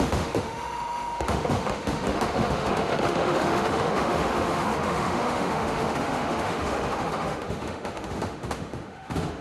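Firecrackers packed inside a burning Ravan effigy going off in a dense, continuous crackle of bangs and rushing noise, heaviest in the middle and thinning toward the end.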